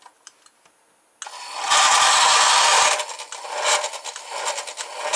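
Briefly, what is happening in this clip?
Small electric motor, run from three AAA batteries through a worm gear, whirring in short bursts each time the push button is pressed. The plastic doorbell-body car clatters and knocks on its VHS-spool wheels against the wooden surface.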